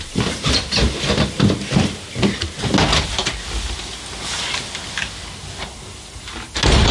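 Footsteps on carpeted stairs and a hallway, then a white panelled front door with a letterbox slamming shut about six and a half seconds in.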